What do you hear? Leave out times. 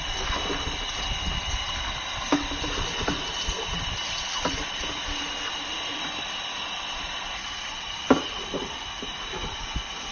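A metal spatula or spoon knocks and scrapes now and then in a cooking pan of vegetables, over a steady hiss.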